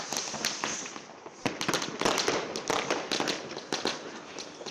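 Fireworks and firecrackers going off all around, a dense, uneven string of sharp bangs and crackles with no pause.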